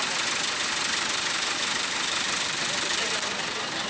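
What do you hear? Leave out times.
Fiat 640 tractor's diesel engine running steadily while the tractor is loaded onto a truck bed.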